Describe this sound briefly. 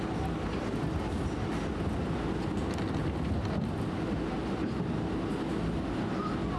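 R179 subway car running at steady speed, heard from inside the car: a continuous rumble of wheels on rail with a faint steady hum.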